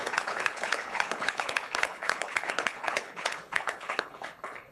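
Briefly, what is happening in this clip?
Audience applauding, with sharp claps from someone close by.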